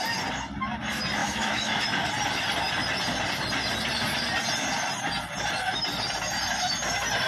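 Caterpillar D6R crawler bulldozer working under load, its diesel engine running steadily while the steel tracks squeal and clank as the blade pushes and spreads gravel and soil. Thin high squeals ride over the steady engine and track noise.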